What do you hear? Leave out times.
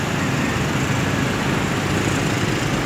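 Street traffic: vehicle engines and tyres running steadily.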